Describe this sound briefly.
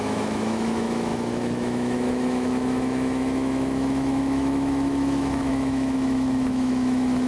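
Evinrude outboard motor running a fishing boat at speed.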